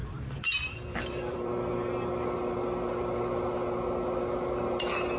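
Metal baseball bat striking the ball: a sharp, ringing ping about half a second in, and a second ping near the end. A steady hum runs under the second half.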